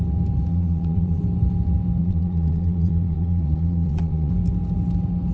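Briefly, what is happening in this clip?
Jet airliner cabin noise from a seat over the wing.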